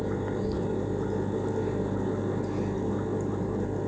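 A steady low hum with faint background noise (room tone); no distinct event stands out.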